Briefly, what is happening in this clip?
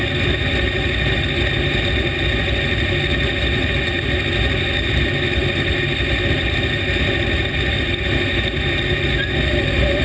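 Dirt late model race car's V8 engine running steadily at low revs, heard from inside the cockpit.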